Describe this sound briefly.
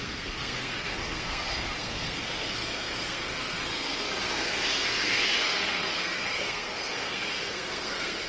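Lockheed L-1011 TriStar's Rolls-Royce RB211 turbofan engines running as the jet taxis: a steady jet roar and hiss.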